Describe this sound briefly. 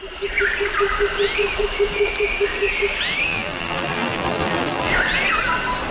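Animal calls.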